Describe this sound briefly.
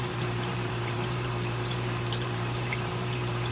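Aquarium filter running: water trickling and splashing over a steady low hum, unchanging throughout.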